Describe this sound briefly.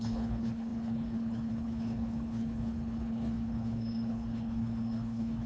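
Inside an Ichibata Electric Railway 5000-series electric train (ex-Keio 5000) creeping slowly into its terminus: a steady low hum from the car's equipment, with a few light knocks from the wheels on the rail joints.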